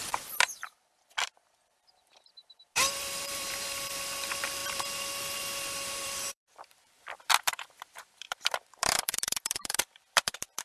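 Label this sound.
hammer on wood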